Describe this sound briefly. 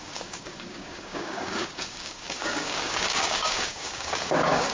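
Small kindling fire of birch bark and wood splits catching in a stainless steel tent wood stove: it crackles and hisses, with scattered sharp snaps and a few knocks and rustles as the wood is handled.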